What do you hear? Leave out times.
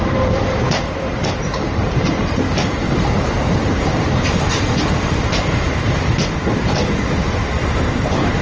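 Indian Railways passenger coaches rolling past close by: a steady rumble of wheels on rail, broken by repeated sharp clacks as the wheelsets cross rail joints.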